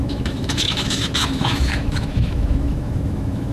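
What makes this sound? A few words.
book pages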